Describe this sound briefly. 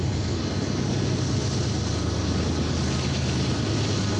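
Diesel-electric locomotives of a BNSF intermodal train pulling past with a steady, loud engine drone, the wheels on the rails adding a continuous rushing noise. The locomotives are working upgrade on Tehachapi Pass.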